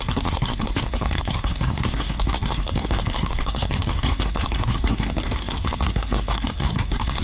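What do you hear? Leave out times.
Small electric motor turning the tin-can drum of a model concrete mixer on a miniature tractor trailer, running with a steady, fast rattling buzz.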